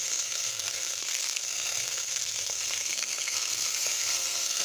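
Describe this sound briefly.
Onion, ginger, garlic and green-chilli paste frying in hot mustard oil, a loud steady sizzle that starts as the wet paste hits the oil and eases a little as it cooks, with a wooden spatula stirring it now and then.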